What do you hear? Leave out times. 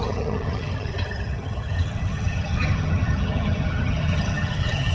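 Hyundai crawler excavator's diesel engine running steadily under load while it loads soil into a dump truck.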